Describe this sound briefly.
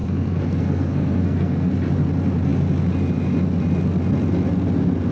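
Navy boat's engine running at speed: a steady low drone with a rushing noise.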